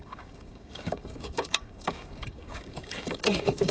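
A hooked fish splashing as it is lifted out of the water on the line, then a run of irregular knocks and clatters as it is brought aboard a small wooden canoe.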